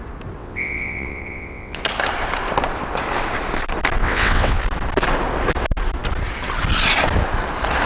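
Ice hockey skates scraping and carving on the rink while skating fast, picked up close by a helmet-mounted camera, loud from about one and a half seconds in. Before that, a short steady high tone about half a second in.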